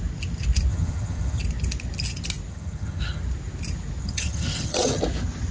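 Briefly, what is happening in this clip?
Small toy cars handled in the fingers close to the microphone: scattered light clicks and rattles of their small plastic and metal parts.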